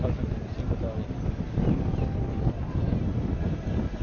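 Wind buffeting the microphone: an irregular low rumble, with faint voices of people talking in the background.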